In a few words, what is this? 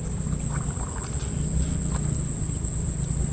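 insects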